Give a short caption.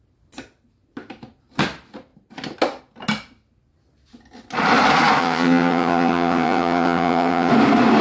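SQ Professional countertop blender running, blending cooked carrots and turmeric in water.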